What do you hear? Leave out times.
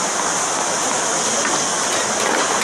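Steady outdoor hiss with a few sharp, distant knocks of a tennis ball being struck and bouncing.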